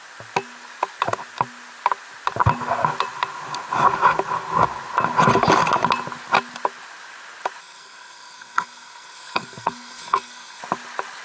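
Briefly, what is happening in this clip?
Irregular clicks and knocks of footsteps and carried gear on rocks, from someone clambering up a boulder-strewn stream bed.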